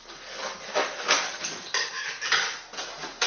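Packing tape being cut and peeled off a cardboard box: a run of short crackling rips, starting about half a second in.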